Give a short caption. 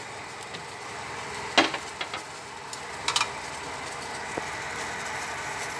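Stainless steel pot of water and minced pork at a rolling boil on a gas stove, a steady bubbling hiss.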